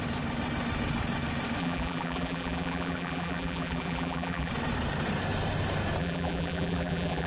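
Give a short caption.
An engine idling steadily.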